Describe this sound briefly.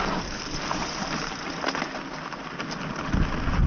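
Wind buffeting a GoPro's microphone on a mountain bike riding fast down dirt singletrack, with tyres crunching over dirt and stones and scattered clicks and rattles from the bike.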